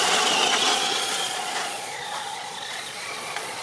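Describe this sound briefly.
Traxxas Slash 4x4 RC truck's electric motor and drivetrain whining, the pitch rising and falling as the throttle is worked, with tyre noise on the ground.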